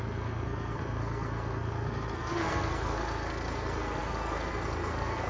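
Compact tractor engine idling steadily, with extra higher-pitched noise joining a little before halfway and a short click near the end.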